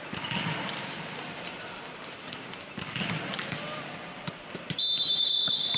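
Referee's whistle in a volleyball hall, a steady shrill blast starting about four and a half seconds in and held for about two seconds, over scattered sharp thuds of a volleyball hitting the floor.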